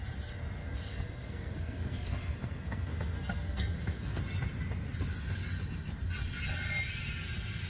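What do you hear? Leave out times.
Double-stack intermodal freight train's loaded well cars rolling past at close range: a loud, steady rumble of steel wheels on rail, with high-pitched wheel squeal that comes and goes.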